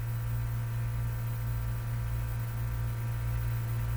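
Steady low electrical hum with a ladder of fainter overtones above it, unchanging throughout.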